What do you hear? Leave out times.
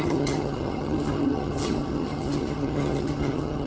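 Kitchen handling sounds while coffee is being made.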